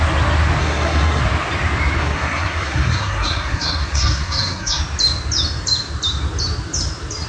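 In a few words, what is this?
songbird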